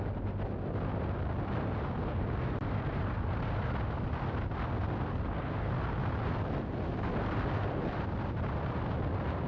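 TVS Ntorq 125 Race XP scooter's single-cylinder engine running steadily while cruising, mixed with heavy wind rush on the microphone.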